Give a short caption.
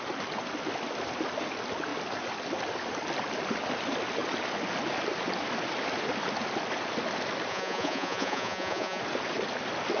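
Small rocky stream tumbling down a stepped cascade: a steady rush of splashing water with small irregular splashes through it.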